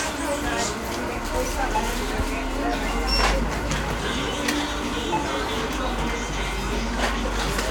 Soundscapes > Indoors
Inside Shop, Poundland, Day, London, 2OA - Spatial Audio
Recorded an ambience inside Poundland shop that sits on a busy road, day, Wood Green, London. The shop doesn't exist anymore. Recorded with Reynolds 2nd Order Ambisonics microphone, the audio file has 9 tracks, already encoded into B-Format Ambisonics. Can be encoded into binaural format.
Traffic-Outside, Free, AmbiX, Store-Ambience, Traffic, Shop, Road, Binaural, Multichannel, Bakery, O2A, Walking, Ambience, Immersive-Audio, Ambiance, 2OA, Immersive, Cars, Ambisonics, Poundland, Spatial, Chatting, Spatial-Audio, Inside, Street, Interaction, Day, Busy, Store